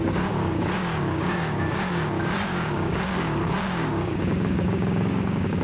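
Single-cylinder four-stroke engine of a Honda XRM 125 underbone, built out to 300cc-plus with a four-valve head, blipping its throttle up and down about six times in quick succession, then settling to idle about three and a half seconds in. It runs through a temporary exhaust pipe on the freshly assembled engine's test run.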